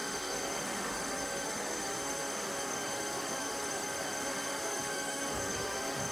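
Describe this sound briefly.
Mazak lathe live-tooling milling holder, whose bearings are worn, spinning its endmill with a steady multi-tone whine.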